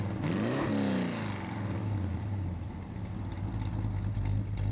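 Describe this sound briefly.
Ford 351 Windsor V8 in a 1962 Ford Fairlane 500 idling steadily through its dual exhaust.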